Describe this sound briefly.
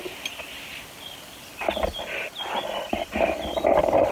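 Plastic bag crinkling and skewers clattering as chicken skewers are handled and laid into an oiled pan over a small camp stove. It comes as many short crackles and clicks.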